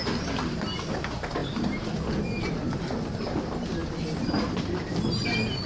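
Steady low hum and rumbling room noise in a hall, with scattered small knocks and a few faint, brief squeaks.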